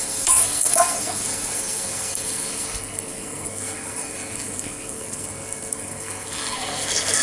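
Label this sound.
frying batter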